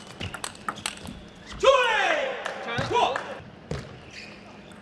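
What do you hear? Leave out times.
Table tennis rallies: the celluloid ball clicks off paddles and the table in quick, irregular strokes.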